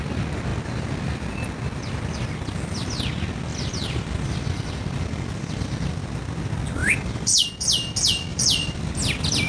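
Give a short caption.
Birds chirping outdoors, short notes that drop quickly in pitch.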